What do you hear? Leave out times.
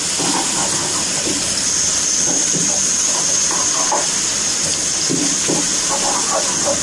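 Chopped onion sizzling steadily in hot cooking oil while it is lightly sautéed. A wooden spoon stirring it in the metal pot gives scattered soft scrapes and knocks.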